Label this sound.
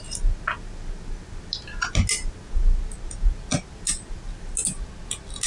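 phone repair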